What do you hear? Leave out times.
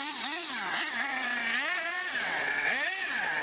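HPI Savage X RC monster truck's K5.9 nitro engine running hard, its high buzzing pitch climbing and dropping again and again as the throttle is blipped and released while it drives.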